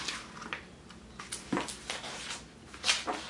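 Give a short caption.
Paper rustling and pages turning as a hardcover book and its loose printed inserts are handled, in short scattered bursts.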